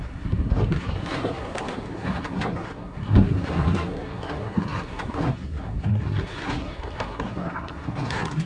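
Wind buffeting the microphone aboard a drifting boat: an uneven low rumble with a louder bump about three seconds in.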